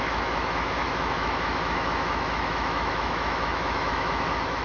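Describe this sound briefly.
DD16 diesel locomotive's V12 diesel engine running at a standstill with a steady low throb.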